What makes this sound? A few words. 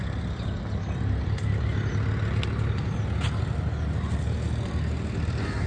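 bird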